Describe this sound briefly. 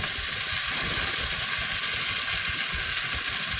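Flour-dredged pike pieces sizzling in hot vegetable oil in a frying pan, a steady frying hiss with a few sharp clicks.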